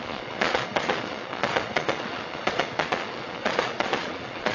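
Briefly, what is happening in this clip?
Freight train of open wagons rolling past, the wheels clicking over rail joints in regular repeating clusters over a steady rumble.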